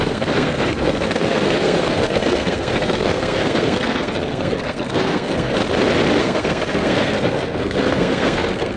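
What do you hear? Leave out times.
Wind buffeting the microphone of a camera riding on a moving road bicycle, mixed with road and tyre noise: a steady, dense rush with frequent small crackles.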